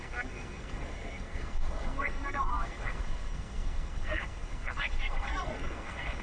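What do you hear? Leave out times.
Indistinct voices talking, heard in short scattered bursts over a steady low rumble.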